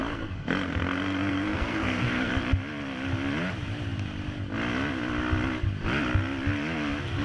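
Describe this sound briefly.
Dirt bike engine heard close up from on board, revving up and down with the throttle over rough ground, with knocks and clatter from the bike hitting bumps.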